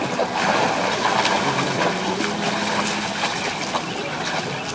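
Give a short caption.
Dogs splashing and paddling through water pooled on top of a pool cover, with water sloshing and trickling.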